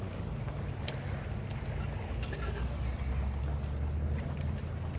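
Light rustling and scattered clicks as a fishing bag and mesh keep net are handled, over a steady low rumble.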